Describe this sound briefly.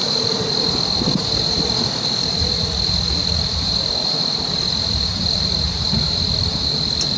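Crickets trilling steadily at night in a high, unbroken chorus, over a low rumble of outdoor background noise.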